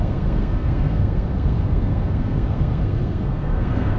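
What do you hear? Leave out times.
Keisei Skyliner airport express train standing at an underground platform, its on-board equipment running with a steady low rumble.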